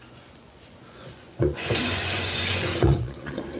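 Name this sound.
water tap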